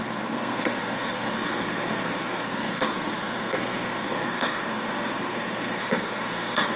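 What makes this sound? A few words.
computer clicks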